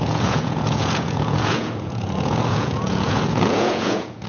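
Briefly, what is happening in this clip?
Supercharged engine of a 1933 Willys AA/GS gasser held high in a burnout, its pitch wavering over the tyre-spin noise.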